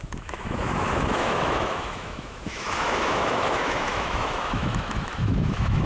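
Small ocean waves breaking and washing up the sand, swelling about half a second in and again around two and a half seconds in. Wind rumbles on the microphone near the end.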